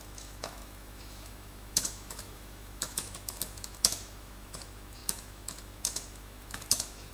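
Computer keyboard typing: faint, irregular keystrokes in small clusters with short pauses between them, over a steady low hum.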